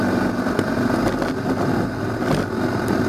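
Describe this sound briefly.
Motorcycle engine running at a steady cruise on a gravel dirt track, with scattered ticks of loose stones under the tyres.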